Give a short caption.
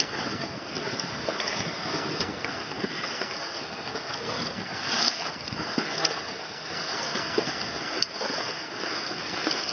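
Wind buffeting the microphone and water rushing past the hull of a small boat under way, a steady rough noise throughout.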